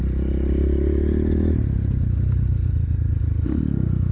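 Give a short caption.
Off-road motorcycle engine running under riding load along a rough dirt trail. Its pitch rises and falls repeatedly as the throttle opens and closes, with occasional knocks and rattles as the bike goes over bumps.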